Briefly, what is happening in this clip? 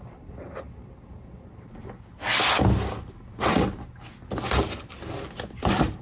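Toys and packaging being handled.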